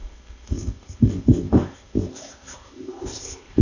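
Marker pen writing on a whiteboard: a run of short, faint scratching strokes as letters are written, with a few pauses between them.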